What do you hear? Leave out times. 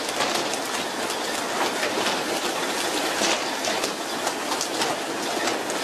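Steady hiss of seawater spraying from a pole-and-line tuna boat's sprinkler jets onto the churning sea along the hull, with many short slaps and clicks scattered through it.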